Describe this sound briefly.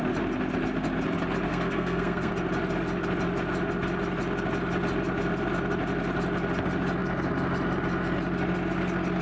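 John Deere tractor's diesel engine running hard at a steady speed while pushing a straw-laden truck.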